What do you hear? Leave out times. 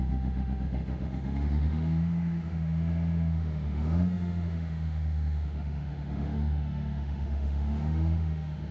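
Vintage open sports car engines running and being blipped.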